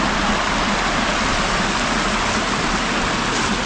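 Small forest stream running over rocks: a steady rush of water.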